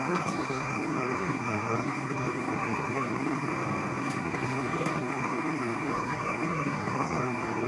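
Gas burner roaring steadily under a plumber's cast iron pot, keeping lead molten for casting. A few faint light clicks are heard over it.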